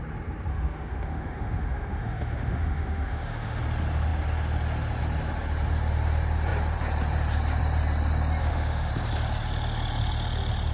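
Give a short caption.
A 2002 HME Ferrara fire engine's diesel engine running with a deep, steady hum.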